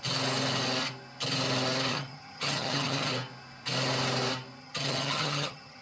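A hollowing tool's 6mm cutter cutting inside a spinning horse chestnut hollow form on a wood lathe. It goes in five strokes of about a second each, with short pauses between them.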